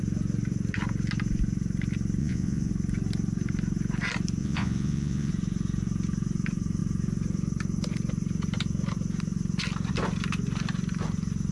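Scattered plastic clicks and knocks from a waterproof phone case being handled as a phone is fitted into it, over a steady low hum.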